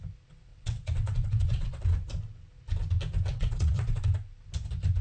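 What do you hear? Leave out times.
Typing on a computer keyboard: quick runs of keystrokes in several bursts with brief pauses between them.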